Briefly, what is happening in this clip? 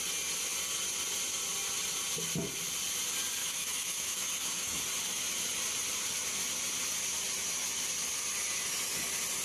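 Band sawmill running steadily with a dense, high-pitched mechanical hiss.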